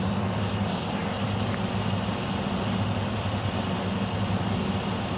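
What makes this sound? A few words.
vehicle engine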